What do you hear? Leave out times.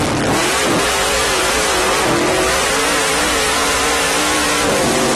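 Dirt late model race car's V8 engine heard from inside the cockpit, very loud, at racing speed.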